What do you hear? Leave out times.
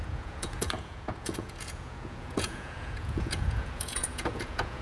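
Irregular metallic clicks and clinks of a valve spring compressor and small steel parts being worked on a cylinder head while fitting valve keepers.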